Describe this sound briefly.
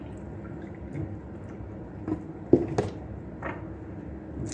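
Milk being poured over a chocolate sponge cake and soaking in: scattered drips and small splashes.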